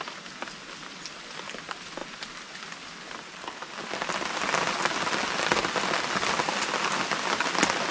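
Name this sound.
rain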